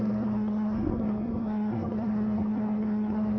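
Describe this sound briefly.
A steady drone held on one low pitch with several overtones, over a deeper hum and a faint high whine.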